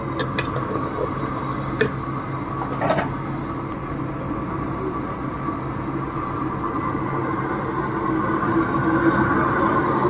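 Steady rushing of the gas burner under a row of enamel chai kettles, with a steady low hum. A few sharp metal clinks in the first three seconds, from a ladle knocking against a kettle.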